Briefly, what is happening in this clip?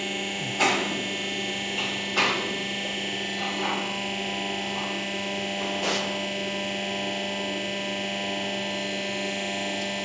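Steady electrical hum from an areca-leaf spoon press machine, with light clicks and knocks scattered irregularly through it as the pressed spoons are handled.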